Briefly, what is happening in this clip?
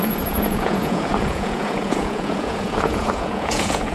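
Specialized Turbo Levo e-mountain bike rolling down a dirt forest trail.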